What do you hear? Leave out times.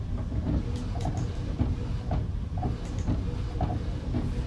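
Epson Stylus Photo P50 inkjet printer printing onto a CD/DVD: the print-head carriage shuttles back and forth in a quiet, regular ticking rhythm.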